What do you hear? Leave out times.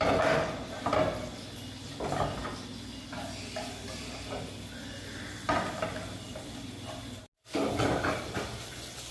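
Cooking at a gas stove: a utensil stirring and scraping in a frying pan over a steady sizzle, with metal pans clattering several times.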